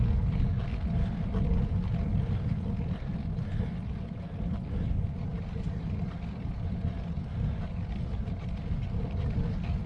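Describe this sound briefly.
Wind buffeting the microphone of a camera on a road bike during a climb: a heavy low rumble that rises and falls in gusts, with a faint steady hum above it.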